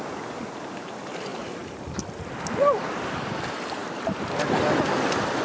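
Surf washing around people wading in the sea, with wind rumbling on the microphone and water splashing. A short whooping shout rises and falls about three seconds in.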